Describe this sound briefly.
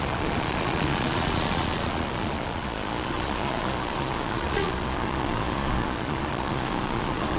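Steady traffic noise of cars driving along a city street.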